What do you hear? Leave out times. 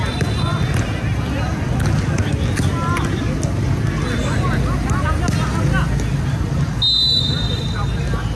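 Football match sound: players and onlookers calling and talking, with several sharp thuds of the ball being kicked.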